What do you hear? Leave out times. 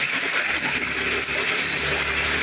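Very heavy rain pouring onto a flooded street, a steady loud hiss.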